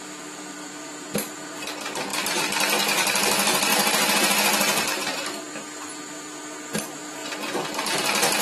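Sewing machine stitching in two runs, with a click just before each: the first builds up, holds for a few seconds and slows to a stop, and the second starts a couple of seconds later and is still running at the end.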